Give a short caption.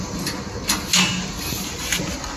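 Sheet-metal side door of a laser welder's wire-feeder cabinet being shut by its latch handle.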